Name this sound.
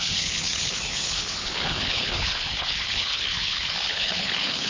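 pressure washer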